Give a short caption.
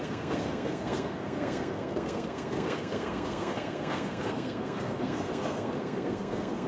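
Freight cars of a long freight train rolling past close by: tank cars, boxcars and a centerbeam flatcar. A loud, steady rumble with the rapid clicking of wheels over the rail joints.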